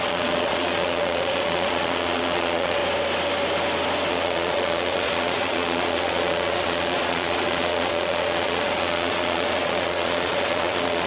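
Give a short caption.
Oscillating fan orchard sprayer at work: a steady, loud drone of the machine's engine and fans with a rush of air, carrying one slightly wavering hum.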